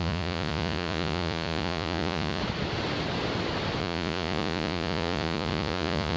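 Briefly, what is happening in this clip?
Steady rush of a waterfall and river water running over rocks, with wind buffeting the microphone.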